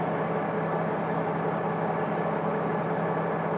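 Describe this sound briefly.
Underfloor diesel engine of a KiHa 200 series railcar heard from the cabin seat directly above it, windows closed: the engine runs at a steady, unchanging note.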